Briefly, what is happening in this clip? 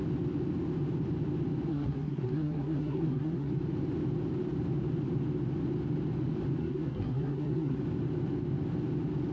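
Steady cabin noise of a Boeing 757-200 climbing after take-off: a loud, low drone from the jet engines and the rush of air along the fuselage, heard from a window seat inside the cabin.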